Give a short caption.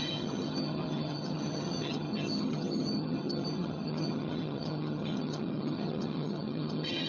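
Freight train of covered hopper cars rolling past.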